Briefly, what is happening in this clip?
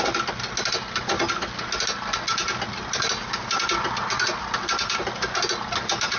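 Hand-cranked come-along winch ratcheting in quick runs of sharp clicks as it hauls a flat-bottom boat in, with a motor running steadily underneath.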